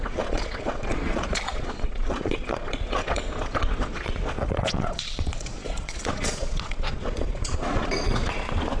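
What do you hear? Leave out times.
Close-miked eating: a person biting into and chewing battered fried food in sauce, a rapid, irregular run of wet mouth clicks and smacks.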